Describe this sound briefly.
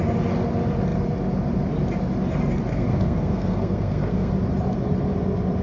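City bus heard from inside, idling at a stop.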